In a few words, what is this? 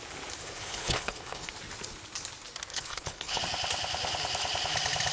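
airsoft gun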